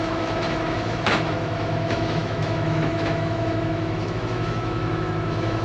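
Steady drone of the catamaran's diesel engine running under way, heard from inside the cabin, with a single sharp click about a second in.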